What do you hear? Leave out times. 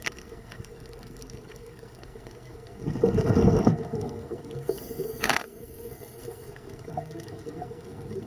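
Scuba diver breathing through a regulator underwater.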